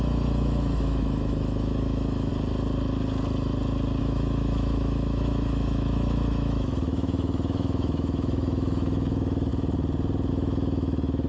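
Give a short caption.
Yamaha Raptor 700R quad's single-cylinder four-stroke engine running through a full CT Racing aftermarket exhaust while the quad is ridden. The engine note stays steady, with only small changes in pitch.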